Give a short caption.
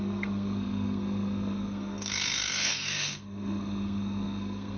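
Automatic bandsaw blade sharpener running.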